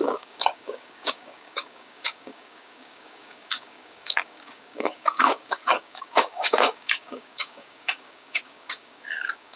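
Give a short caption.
Close-up eating: biting into and chewing crispy battered fried tempeh fritters, a steady run of small crackly crunches with a few louder bites.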